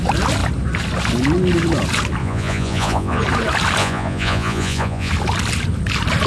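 Rainwater in a flooded paddy field splashing and sloshing, with irregular splashes about half a second to a second apart and brief voices calling.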